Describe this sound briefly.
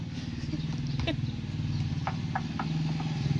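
A motorcycle engine running.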